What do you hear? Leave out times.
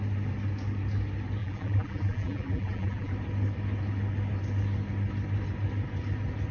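LG TurboWash front-loading washing machine in its final spin, the drum turning at high speed with a steady low hum from the motor and drum and a rushing noise over it.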